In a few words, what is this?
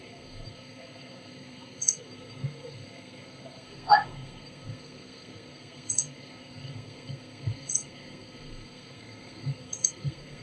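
computer mouse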